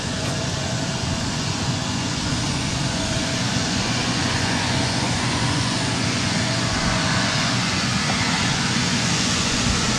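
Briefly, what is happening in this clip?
Twin turbofan engines of a J-Air Embraer E-Jet regional jet running as it taxis: a steady jet rumble, with a faint whine fading in and out, growing gradually louder as the aircraft comes nearer.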